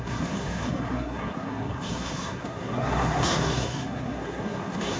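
NASCAR Truck Series Chevrolet Silverado race truck's V8 engine running at low speed as the truck rolls slowly, swelling louder briefly about three seconds in.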